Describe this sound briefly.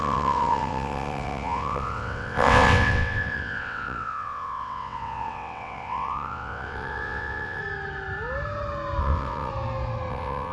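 A fire engine's diesel engine running as the 2020 E-One Typhoon pumper pulls out.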